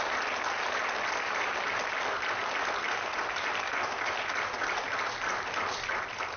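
Audience applauding: many hands clapping in a steady, dense patter that cuts off abruptly near the end.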